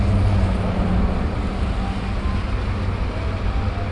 Washington DC, 11th St NW, In front of Hotel Harrington
USA, Virginia, Washington DC, Flute, Door, Road traffic, Binaural
16 November 2011, 20:35